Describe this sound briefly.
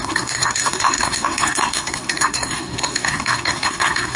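A metal spoon rapidly whipping a coffee crema mixture in a drinking glass, a fast run of clinks against the glass.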